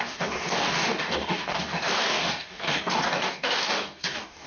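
Scraping, knocking and rustling of a table and chairs being shifted as two people settle in behind the table, in a run of uneven noisy scrapes and bumps.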